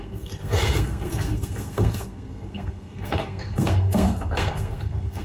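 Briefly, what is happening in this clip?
Cooked shrimp peeled by hand: wet crackling and squishing of the shells.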